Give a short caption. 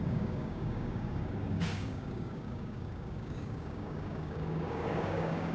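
City bus engine running steadily under way.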